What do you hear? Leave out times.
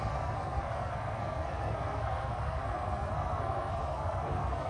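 Steady interstate highway traffic: a continuous rush of tyres on pavement with engine rumble from passing cars and trucks.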